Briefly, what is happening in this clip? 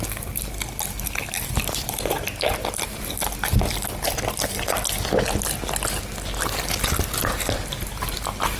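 A dog biting and chewing a homemade carob cookie sandwich.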